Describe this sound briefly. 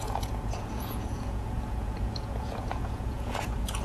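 Close-miked chewing of a mouthful of sausage pretzel, with wet mouth clicks and smacks at irregular intervals over a steady low hum.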